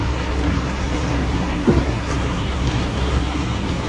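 A Mahindra Scorpio N's driver's door shutting once, a single short knock about one and a half seconds in, over a steady low rumble.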